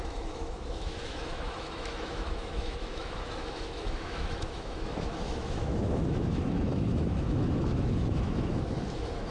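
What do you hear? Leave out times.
Road bicycle on 25 mm Continental Gatorskin tyres rolling over rough pavement: a steady rumble and rattle from the tyres and frame, with wind on the microphone.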